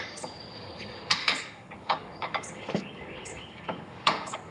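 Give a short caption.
New rubber sway bar bushing being worked by hand onto the Honda Element's rear sway bar and against its bracket: irregular knocks and clicks of the bushing and bar shifting.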